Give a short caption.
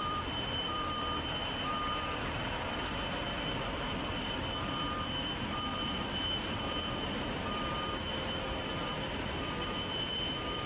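Steady high-pitched jet whine of aircraft on the flight line.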